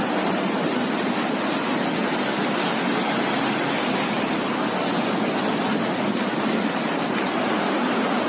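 Floodwater rushing past in a swollen river, a steady, even noise of fast-flowing water that stops abruptly near the end.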